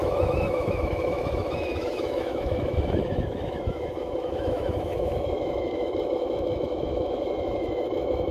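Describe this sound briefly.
Radio-controlled six-wheeled truck model running over rough ground: a steady motor and drivetrain whine.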